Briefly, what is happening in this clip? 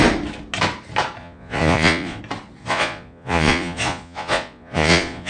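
Border Maker punch cartridge pressed down again and again through yellow cardstock.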